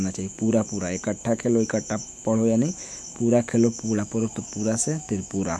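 A man speaking Hindi, with a cricket chirping steadily and high-pitched in the background.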